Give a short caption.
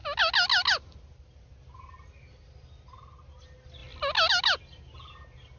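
Indian ringneck parakeets calling.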